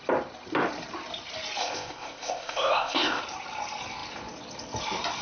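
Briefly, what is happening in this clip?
Kitchen tap running faintly into a sink, with a few sharp knocks.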